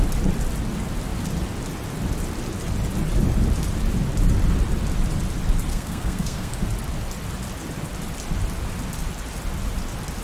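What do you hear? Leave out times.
Steady rain with rolling thunder.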